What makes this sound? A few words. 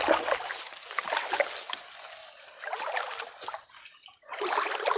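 water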